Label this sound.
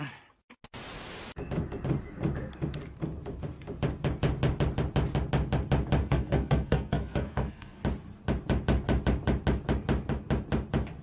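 cabinet door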